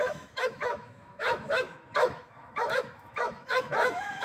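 Dog yipping and barking in short, repeated calls, about a dozen irregularly spaced ones.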